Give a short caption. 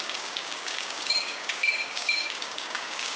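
Steady rain falling on a garden and a wet terrace: an even hiss made up of many separate drop hits, with a few louder single drips standing out.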